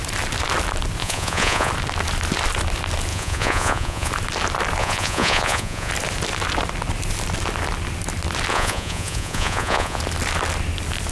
Sound effects > Human sounds and actions
GRAVEL WALK 02
Some steps on small gravel / dust road at night. low level ambient sounds also discernible. Unprocessed sound made with Zoom recorder